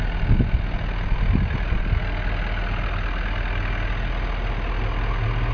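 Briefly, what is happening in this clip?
Ford 6.7-liter Power Stroke V8 turbodiesel idling steadily.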